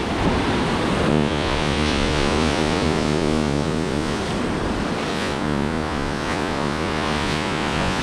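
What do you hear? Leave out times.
Ocean surf breaking and washing up over the sand in a steady rush, with wind buffeting the microphone.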